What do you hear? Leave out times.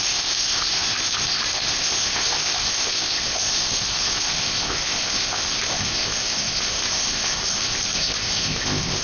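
Steady rain falling on a garden: an even hiss, with many small drops ticking.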